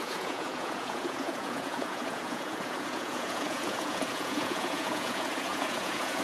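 Shallow woodland creek rushing and trickling over stones in a small riffle, a steady rush that grows gradually louder.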